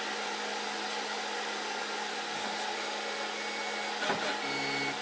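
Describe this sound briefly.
Snapmaker 2.0 3D printer moving its axes: stepper motors whine in steady held tones that start and stop.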